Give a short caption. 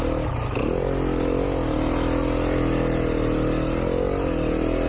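Enduro dirt bike engine running hard on a climb, its revs swinging up and down several times as the throttle is worked.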